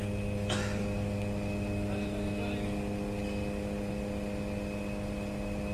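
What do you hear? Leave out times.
Steady electrical hum of a high-voltage substation's power transformer and switchyard: a deep, even mains hum with a buzzy stack of overtones and a faint high whine above it.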